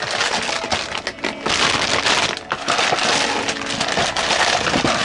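Clear plastic bags holding model-kit parts runners crinkling and rustling as they are handled and lifted out of a cardboard box, with a few light knocks.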